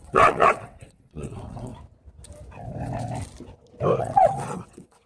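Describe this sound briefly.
Huskies growling and barking at each other in a tense face-off.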